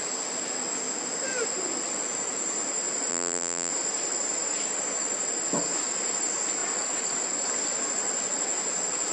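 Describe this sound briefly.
Steady, high-pitched drone of an insect chorus, with a few faint ticks.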